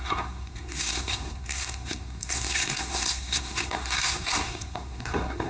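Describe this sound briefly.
Two sharp clicks of a plastic slime tub's latches.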